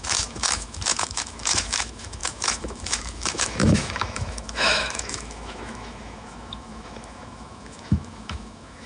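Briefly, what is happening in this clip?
Plastic 3x3 speedcube being turned by hand: quick runs of clicking turns.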